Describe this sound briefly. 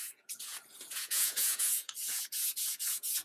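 Fingers and a crumpled tissue rubbing over a paper picture glued to a notebook cover, smoothing it down.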